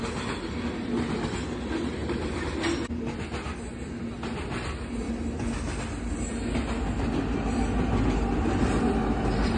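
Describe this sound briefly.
Kansas City Southern freight train with its Tier 4 diesel locomotive.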